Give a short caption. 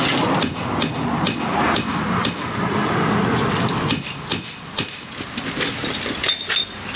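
Brick hammer striking brickwork and mortar: repeated sharp, irregular knocks as bricks are chipped and knocked out of a wall. A continuous rough noise runs beneath the blows for much of the time.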